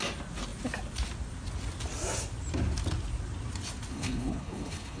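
Light scattered clicks and knocks of die-cast toy monster trucks being handled and set down on a round plastic play ring, the sharpest click just after the start.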